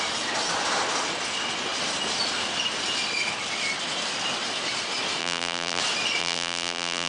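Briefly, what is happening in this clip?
Aluminium freight train of covered coil wagons and flat wagons rolling past: a steady rumble of steel wheels on rail with repeated clicks over rail joints and a thin, high wheel squeal coming and going.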